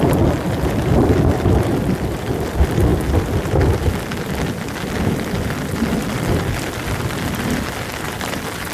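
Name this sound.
thunder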